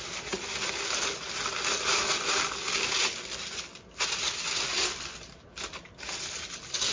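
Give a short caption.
Thin tissue wrapping paper rustling and crinkling as it is unfolded and lifted out of a shoe box. It comes in stretches, with brief pauses between handfuls.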